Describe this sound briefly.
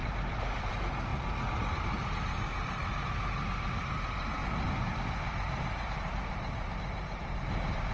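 John Deere tractor's diesel engine running steadily.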